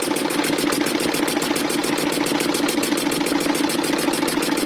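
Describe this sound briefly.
A model wobble-plate engine with a brass flywheel runs steadily on compressed air, making a rapid, even beat.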